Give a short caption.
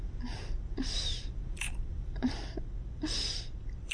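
A woman's close-miked mouth sounds.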